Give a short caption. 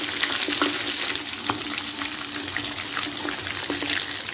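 Steamed, marinated chicken deep-frying in hot oil, a loud steady sizzle.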